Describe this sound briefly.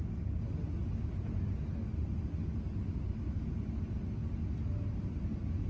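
Cabin noise of an Airbus A380 landing.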